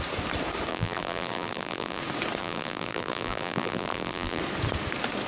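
Rain falling: a steady hiss with scattered sharp ticks of single drops landing close by.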